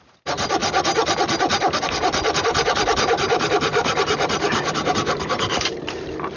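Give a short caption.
Two sharp clicks.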